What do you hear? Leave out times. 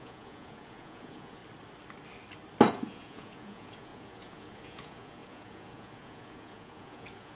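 Tamarind-and-tomato gravy simmering in a pan, a steady hiss with small bubbles popping.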